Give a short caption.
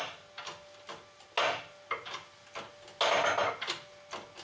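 Hydraulic bench press being pumped to press a collar onto a Land Rover Series front half shaft: an irregular run of sharp metallic clicks and knocks.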